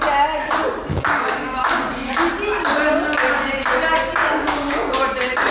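Group hand clapping in a steady rhythm, about two claps a second, keeping time for giddha folk dancing.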